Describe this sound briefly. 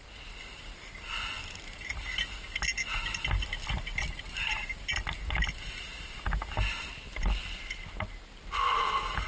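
Irregular knocks, scrapes and rustling of a climber moving over granite rock, picked up close by a body-mounted GoPro, with scattered sharp clicks and low thumps.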